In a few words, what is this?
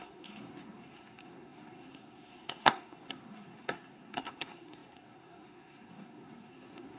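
foil wrapper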